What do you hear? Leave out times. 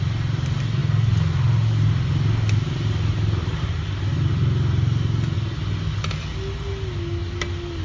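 A steady low rumble that swells and eases, with a few light metal clicks of a ladle against an aluminium wok of boiling water.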